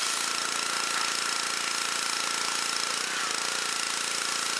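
Gas-engine pressure washer running at a steady speed, with the hiss of its high-pressure water spray as the wand blasts grease off a Jeep engine bay.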